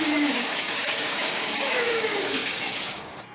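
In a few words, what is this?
dog whining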